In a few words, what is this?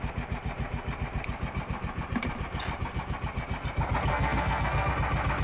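boat engine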